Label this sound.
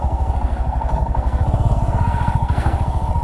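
motorcycle engine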